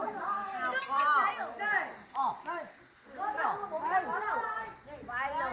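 Several people talking at once: lively group chatter with no single clear voice.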